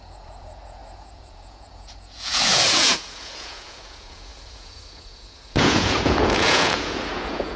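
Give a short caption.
Funke Bomben Raketen stick rockets being fired.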